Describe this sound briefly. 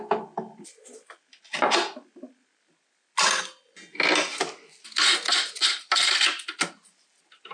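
Intermittent clicks and clatter of hard objects being handled, in short uneven bursts with silence between them.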